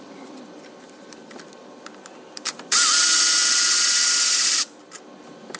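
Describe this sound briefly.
Cordless power tool spinning out the throttle-body bolts.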